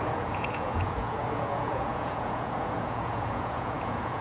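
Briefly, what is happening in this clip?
A cricket trilling steadily in an even, pulsing high note, over a steady low hum and a dull background murmur.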